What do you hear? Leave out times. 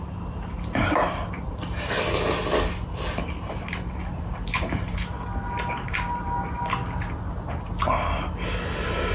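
Wet squelching of fingers mixing rice with thin chicken curry on a steel plate.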